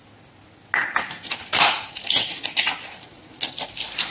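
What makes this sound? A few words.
slime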